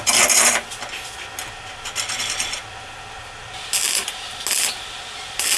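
Short rasping, scraping bursts of steel against steel from the parts of a homemade square-tube clamp being worked, several of them a second or so apart.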